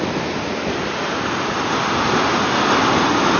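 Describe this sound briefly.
Lake Superior surf: waves breaking on the shore in a continuous rushing wash that swells and eases, with wind blowing on the microphone.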